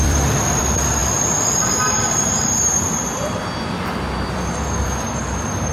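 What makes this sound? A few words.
traffic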